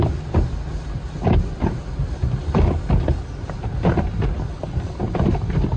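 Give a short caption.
Automatic car wash heard from inside the car: soft-cloth wash strips slapping and sweeping across the windshield and body in irregular thumps, over a steady low rumble of the wash machinery and water.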